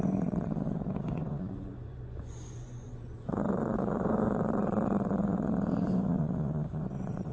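Small dog growling: a growl of about two seconds, then after a pause a longer one of about three and a half seconds, and a short one near the end.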